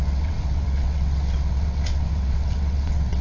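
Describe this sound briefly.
A steady low hum, with a few faint clicks from eating with a metal fork.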